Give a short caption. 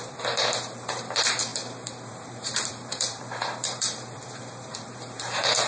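A dog's claws clicking and scrabbling on a hardwood floor as it pounces on and bats a biscuit about, the biscuit tapping and skidding on the boards. The clicks and short scrapes come in three spells.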